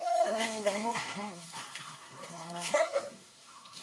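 Pet dogs whining and vocalizing in drawn-out, wavering tones as two jealous dogs squabble for attention, with a sharp click about two and a half seconds in.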